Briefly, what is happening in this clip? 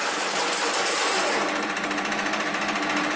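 Soviet 1K62 screw-cutting lathe running under power while machining a PTFE bushing: a steady mechanical whir with several gear tones from the headstock over a hiss.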